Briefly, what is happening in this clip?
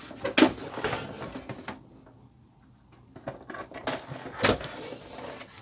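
Plastic casing of a laser printer being handled and turned over on a table: irregular clicks, knocks and scrapes of hard plastic, with a few sharper knocks now and then.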